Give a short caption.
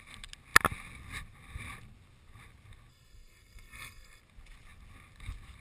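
Low wind rumble and handling noise on a helmet-mounted action camera, with scattered rustles and a few sharp knocks.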